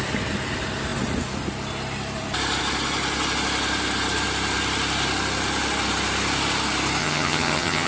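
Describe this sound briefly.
John Deere 5310 tractor's three-cylinder diesel engine running steadily under load as it pulls a tine cultivator through the soil, with a thin whine above the engine note.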